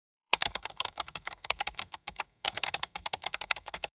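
Rapid, irregular clicking at about ten clicks a second, starting about half a second in. It comes in two runs with a short pause a little past the middle and stops at the end.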